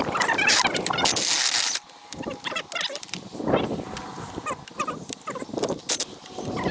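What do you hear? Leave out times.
Cordless drill with a socket spinning rusted flange bolts off the base of a fire hydrant in short runs.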